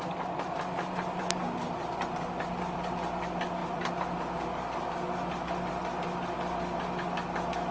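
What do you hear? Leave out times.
Steady machine hum holding several constant pitches.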